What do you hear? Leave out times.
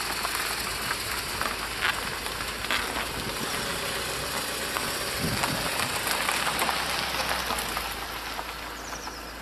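Honda Civic hatchback's engine running as the car moves off slowly, with tyres crunching over gravel and a few sharper cracks of stones.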